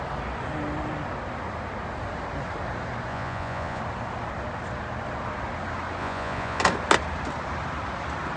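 Steady background noise with two sharp clicks about six and a half seconds in, a third of a second apart, as the metal mesh grate and marker are handled against the car's plastic bumper.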